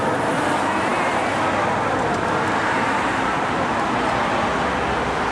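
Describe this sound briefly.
Steady roadside traffic noise from passing cars.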